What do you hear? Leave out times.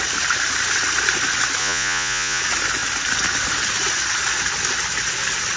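Water pouring in a sheet over a stacked-stone garden waterfall and splashing steadily into the pond below.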